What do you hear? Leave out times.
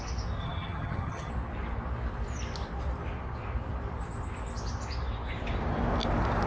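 Small birds chirping.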